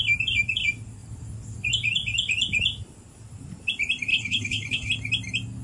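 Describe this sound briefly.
Small birds chirping in rapid trills.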